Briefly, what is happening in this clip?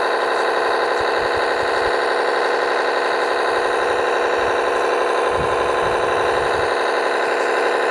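Radio-controlled model truck machinery running steadily: a constant mechanical whine made of several fixed tones, typical of a model's electric motor and hydraulic pump.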